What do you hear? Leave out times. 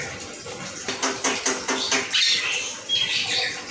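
Javan myna (jalak kebo) singing and chattering with hardly a pause: rapid runs of clicking notes mixed with short whistles and sweeping calls.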